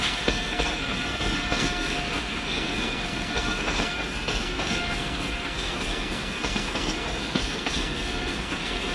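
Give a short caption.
Electric train moving slowly through the station tracks and getting louder, its wheels clacking over rail joints and points, with a steady whine from its electrics.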